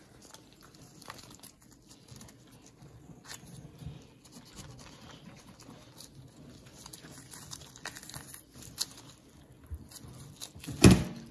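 Ripe jackfruit being pulled apart by a gloved hand and cut with a knife: faint soft tearing and small scattered clicks as bulbs come free from the fibrous flesh. One sharp knock near the end is the loudest sound.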